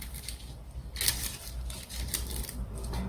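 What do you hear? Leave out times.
Sheet of baking paper crinkling and rustling as hands fold and press it into a loaf pan, in irregular bursts.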